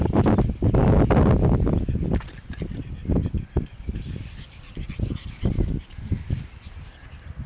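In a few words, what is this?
dog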